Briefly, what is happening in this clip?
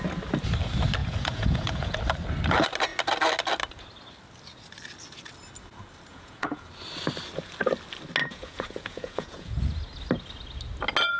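A wooden spoon stirs and scrapes a thick mixture in a stainless steel mixing bowl, with many small clinks and knocks of the bowl and dishes on a wooden board.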